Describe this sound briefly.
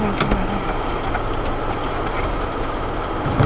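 Steady car road and engine noise heard from inside the car.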